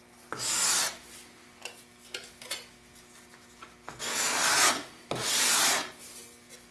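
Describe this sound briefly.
Large Japanese saw blade, ground and hooked into a hand scraper, scraping across a wooden board in repeated dry rasping strokes.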